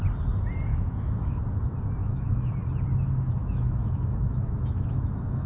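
Electric trolling motor running with a steady low hum, with a few faint bird chirps over it.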